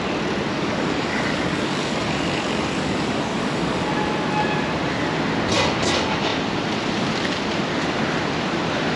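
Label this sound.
ambient noise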